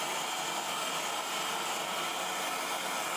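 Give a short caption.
Hand-held MAPP gas torch burning with a steady hiss while it heats a copper-pipe-to-brass-valve joint for soldering.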